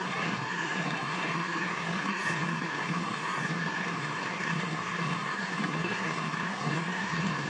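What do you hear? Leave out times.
Electric motor spinning a diamond grinding wheel for sharpening TCT blades, running steadily with a loud hum.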